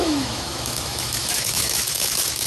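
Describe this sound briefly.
Consumer firework crackling.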